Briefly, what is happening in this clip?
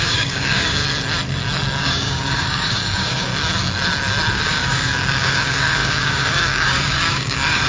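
The brushless electric motor and geared drivetrain of an Axial RBX10 Ryft 1/10-scale RC rock bouncer running steadily as it drives over dirt and rocks.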